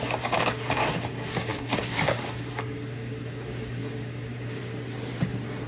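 Cardboard box and packaging being handled: rustling with a few light knocks and clicks in the first two seconds or so, then quieter handling.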